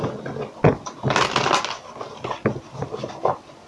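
A deck of tarot cards being handled and shuffled: irregular taps and rustling, with a denser flurry of card noise about one and a half seconds in.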